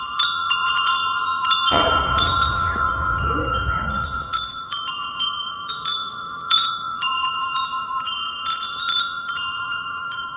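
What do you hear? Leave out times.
Wind chimes ringing: many clear, lasting tones struck at irregular moments.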